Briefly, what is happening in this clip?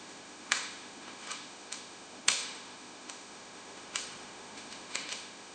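Lock pick clicking against the pin stacks of a clear acrylic practice padlock during single pin picking: about a dozen sharp, irregular metallic clicks with short ringing tails.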